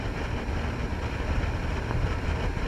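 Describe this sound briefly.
Jet boat powered by three Cummins marine diesels driving Hamilton water jets, running steadily underway, with rushing water and wind noise.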